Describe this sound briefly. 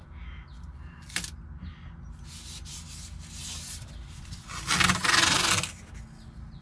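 Masking tape being pulled off its roll and pressed along a varnished wooden coaming.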